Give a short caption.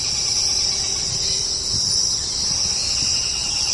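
Steady chorus of chirping insects, with a few fainter, lower calls coming and going over it.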